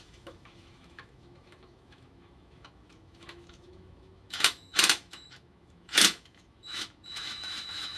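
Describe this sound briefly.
Hand and power tools on the gearbox-to-engine bolts: a few sharp metallic knocks.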